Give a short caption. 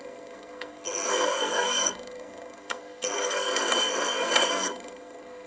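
Bench grinder running while a metal casting is pressed against the wheel by hand in short strokes.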